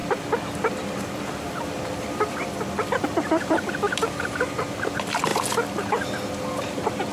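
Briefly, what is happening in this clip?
A mixed flock of 11-week-old chickens clucking and chirping in short, scattered calls, with small clicks among them, over a steady low hum.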